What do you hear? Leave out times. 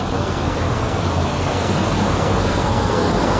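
Vehicles driving slowly through a flooded street.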